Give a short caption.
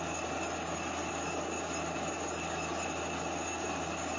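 Truck-mounted borewell drilling rig running steadily as it drills, with compressed air blowing wet rock cuttings out of the borehole. The machine sound is loud and unbroken, with a deep hum beneath a hissing rush.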